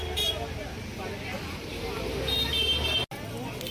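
Busy market street noise: a steady low vehicle rumble with voices in the background and a vehicle horn tooting briefly near the end. The sound breaks off abruptly about three seconds in.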